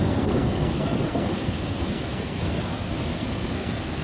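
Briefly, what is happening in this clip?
Heavy downpour hissing steadily, with thunder.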